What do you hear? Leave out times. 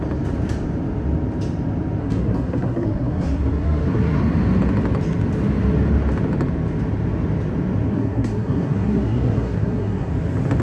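Cabin noise of a moving city bus: a steady engine and road rumble.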